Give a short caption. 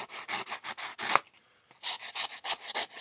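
An open scissor blade scraped along the edge of a paper panel in quick rasping strokes, roughing up the edge to give it a ragged, aged look.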